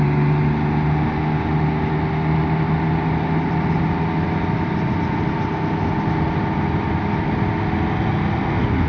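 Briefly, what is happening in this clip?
Triumph Speed Triple 1200 RS three-cylinder engine heard through a helmet microphone with wind noise.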